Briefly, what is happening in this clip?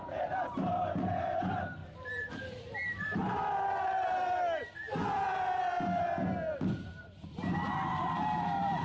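A Shacshas dance troupe yelling together in unison.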